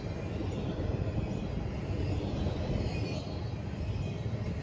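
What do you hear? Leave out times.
CSX intermodal freight train's cars rolling past close by: a steady loud rumble of steel wheels on rail.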